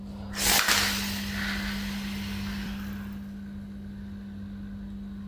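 A homemade wooden popsicle-stick Beyblade is launched from a Beyblade launcher about half a second in. There is a sudden loud rip as it is released and hits the tile floor, then the whirr of the top spinning on the tiles, fading over about three seconds.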